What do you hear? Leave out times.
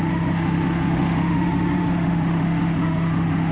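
2010 Camaro's twin-turbocharged 3.6-litre LLT V6 idling steadily, an even hum that never changes pitch.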